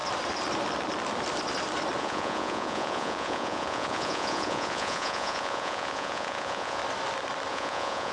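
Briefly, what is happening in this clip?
Airport limousine coach bus running at a steady pace, heard inside the cabin: a constant drone of engine and tyre noise with no break in level.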